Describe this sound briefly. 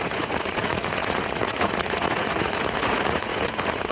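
Heavy rain falling steadily: an even, dense hiss of countless drops striking the ground and vegetation.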